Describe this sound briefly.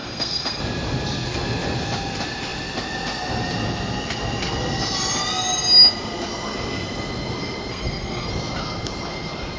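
E231 series electric commuter train running along the track, its wheels clattering over rail joints.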